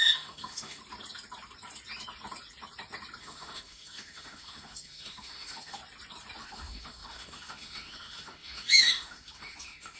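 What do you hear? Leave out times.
Three short, high-pitched chirps, spaced far apart, over faint room noise.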